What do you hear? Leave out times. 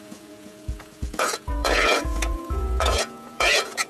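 A slotted metal ladle scraping and clanking again and again against a wok and a stainless steel bowl as fried minced pork is scooped out, with the meat sizzling in the hot pan.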